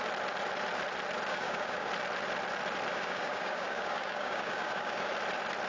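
Steady engine and road noise from a vehicle cruising at an even speed, with no changes in pitch or level.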